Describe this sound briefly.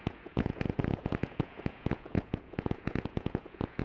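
Rapid-fire small fireworks shells launched from a wide row of firing positions, making a dense, unbroken run of sharp bangs and crackles.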